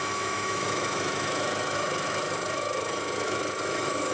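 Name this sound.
lathe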